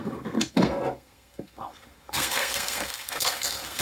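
Plastic packaging wrap rustling and crinkling as hands pull it out of a cardboard box. It starts abruptly about halfway in, with a few sharper crackles.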